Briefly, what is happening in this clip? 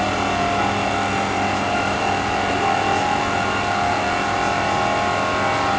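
Small motor of a 1960s Scalecraft model tugboat running steadily as the boat circles on the water, a constant-pitched mechanical hum.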